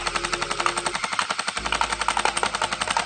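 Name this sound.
gel blaster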